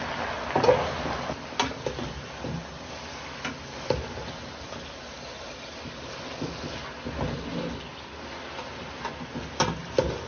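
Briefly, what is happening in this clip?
Sliced bell peppers and onions sizzling in a frying pan as they are stir-fried.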